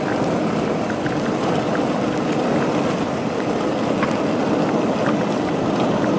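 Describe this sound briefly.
Steady engine drone with a constant hum and an even rushing noise underneath.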